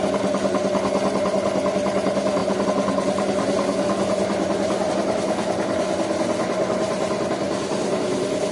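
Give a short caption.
Belt-driven piston air compressor, driven by an electric motor, running steadily with an even, unbroken drone.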